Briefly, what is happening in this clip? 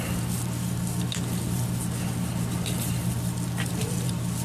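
Plastic chenille rustling and crinkling faintly as it is wrapped around a fly hook's shank, with a few small clicks.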